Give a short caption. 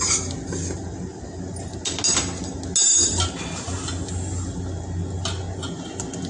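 A metal spoon scrapes and clicks against a small steel pan, stirring fenugreek seeds as they dry-roast.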